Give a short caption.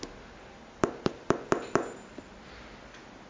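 A finger tapping on the sole of an Air Jordan 13 sneaker near its plastic hologram pod.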